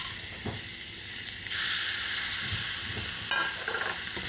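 Marinated lamb neck fillets sizzling on a very hot ridged griddle pan, the sizzle steady and growing louder about one and a half seconds in. A sharp click just after the start and a brief clatter about three and a half seconds in.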